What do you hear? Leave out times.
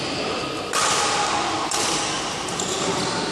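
A ball being kicked in play.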